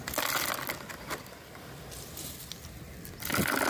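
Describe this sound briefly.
Irregular crunching and rustling with scattered sharp clicks: a nylon gill net being handled and pebbles shifting underfoot.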